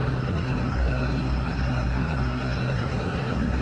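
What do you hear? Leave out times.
CME 750X drill rig running steadily with its rotary drill head turning.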